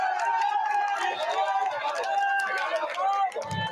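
A man's voice speaking loudly and without pause into a microphone over a public-address system, with a short low thump near the end.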